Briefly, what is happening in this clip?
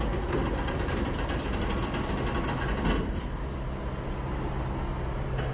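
Semi truck and grain-handling machinery running steadily at a grain dump pit, with a low hum, while wheat pours from the trailer's hopper through the grate.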